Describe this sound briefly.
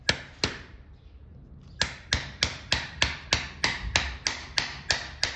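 Farrier's driving hammer tapping horseshoe nails through a steel shoe into the hoof wall, with sharp ringing strikes.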